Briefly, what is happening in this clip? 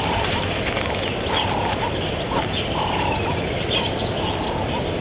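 Wild birds calling: many short chirps and whistles, with a lower call repeated over and over, over a steady hiss.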